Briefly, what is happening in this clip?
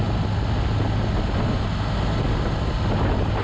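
BMW R 1200 GS boxer-twin engine running steadily at road speed, with wind and road noise over it.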